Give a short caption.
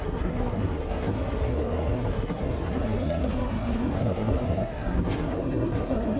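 Mini jet boat's Yamaha 1053cc four-stroke engine running under way, over a steady rush of water and wind.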